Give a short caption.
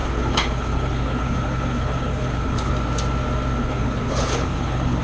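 Steady mechanical hum with a faint high-pitched whine, like a kitchen appliance fan running.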